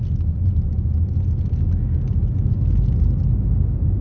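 Steady low rumble of background noise with a few faint clicks.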